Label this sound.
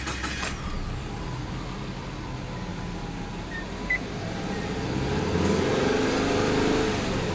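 car engine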